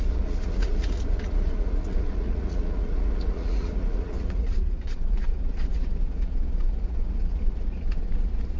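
Truck engine idling with a steady low drone. About halfway through, the note drops slightly and a hum within it fades away. Faint small clicks come and go over it.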